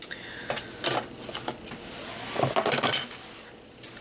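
Cotton fabric with a pinned zipper being handled and moved across a cutting mat: rustling with scattered light clicks and taps, a small cluster of louder clicks about three seconds in.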